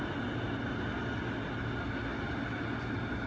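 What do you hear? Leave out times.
JR 185 series electric train standing still, its onboard equipment humming steadily.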